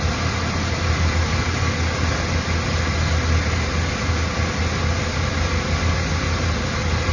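Car engine idling steadily, a low even hum with hiss over it.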